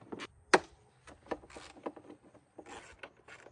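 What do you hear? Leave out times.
Hand tool clicking and scraping as the screws of a Suzuki 150 outboard's side cover are undone.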